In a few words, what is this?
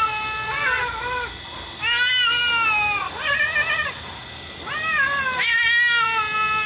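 cat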